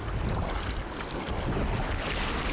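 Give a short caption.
River whitewater rushing and splashing around a composite sea kayak's bow as it paddles through big waves, with water spattering the camera and wind buffeting the microphone.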